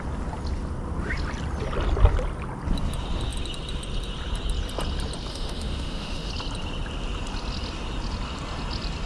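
Water moving around a kayak on a small river, with a louder bump a little over one and a half seconds in. From about two and a half seconds in, insects chirp steadily and high-pitched.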